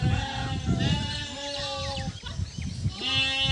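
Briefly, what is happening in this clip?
Goats bleating.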